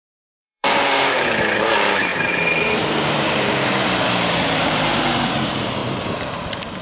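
Supercharged engine of a modified 1957 Nash Metropolitan hot rod running loud as the car drives off, its pitch rising and falling in the first couple of seconds and then holding steadier. The sound starts abruptly about a second in, eases slightly near the end and then cuts off suddenly.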